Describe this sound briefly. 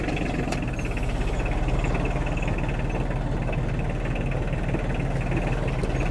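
Kioti compact tractor's diesel engine running steadily.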